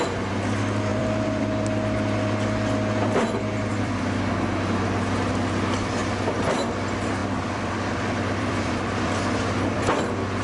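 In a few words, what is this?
diesel engine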